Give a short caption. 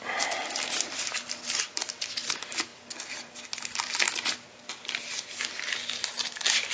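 Plastic bag crinkling and crackling in the hands as it is worked open and pulled off a small battery, an irregular run of sharp crackles.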